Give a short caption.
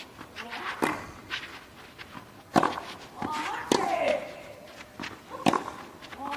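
A long clay-court tennis rally.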